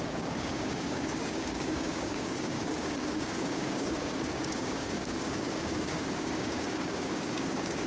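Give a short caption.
Heavy, steady rain, heard from inside a camper van through an open window.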